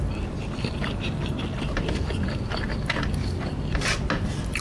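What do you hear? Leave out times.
Close-up wet chewing and biting of a mouthful of instant noodles, with many small mouth clicks.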